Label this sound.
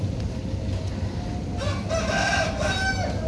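rooster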